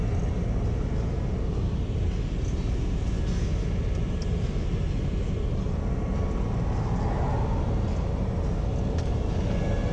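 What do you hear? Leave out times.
A vehicle engine running steadily with a low rumble, heard from inside a car's cabin.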